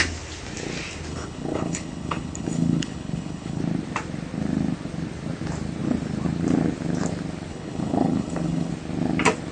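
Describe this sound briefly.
Oriental kitten purring softly in a slow, even pulse.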